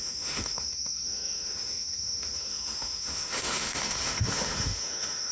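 Footsteps outdoors, with a few sharper knocks about three and a half to four and a half seconds in, over a steady high-pitched insect drone.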